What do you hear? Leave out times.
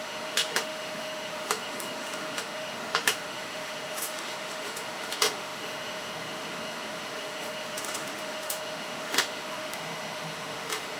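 Irregular light knocks and clicks of walnut shelf parts and metal fittings being handled and fitted together during assembly of a folding shelf.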